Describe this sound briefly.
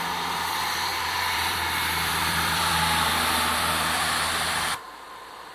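A loaded logging truck passing on the highway: its diesel engine hum and tyre noise grow steadily louder.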